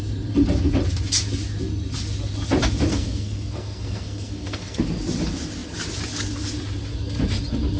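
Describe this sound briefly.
Inside a moving passenger train carriage: steady low rumble of the wheels running on the rails, with a few sharp knocks and rattles over the track.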